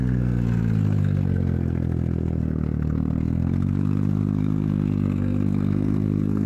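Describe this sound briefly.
Small crawler dumper's diesel engine running and being revved, its pitch rising and falling repeatedly as the machine is driven loaded with soil.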